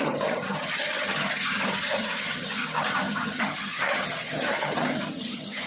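Fatka machine running: its electric motor spins the beater shaft inside the drum, giving a steady rushing of air with a low hum underneath.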